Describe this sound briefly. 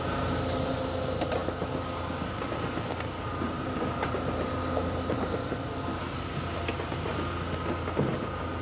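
Langen Model B1 continuous-motion cartoner running at production speed: a steady mechanical hum with a constant low drone and a few held tones, overlaid with a continual patter of small clicks and clacks from the chain conveyor and carton handling.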